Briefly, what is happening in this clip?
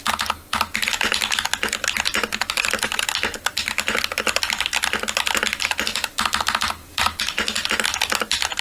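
Fast, continuous typing on an NK65 Milkshake Edition mechanical keyboard, with a polycarbonate case, an aluminium plate, prelubed NK_ Silk Yellow linear switches and PBT Cherry-profile keycaps: a dense stream of keystrokes broken by a few momentary pauses.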